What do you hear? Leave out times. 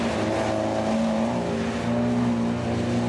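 Mitsubishi Lancer Evolution's turbocharged four-cylinder engine, revved up and down over and over as the car slides on a wet skid pan.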